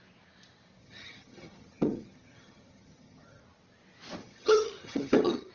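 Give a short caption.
A young woman's short gasps, grunts and yelps, with dull thumps of her body landing on a carpeted floor as she drops into kneeling backbends and tumbles out of them.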